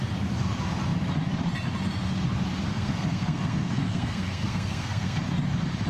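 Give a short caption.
Loaded coal hopper cars of a Union Pacific freight train rolling past: a steady, unbroken noise of steel wheels running on the rail, with a clickety-clack.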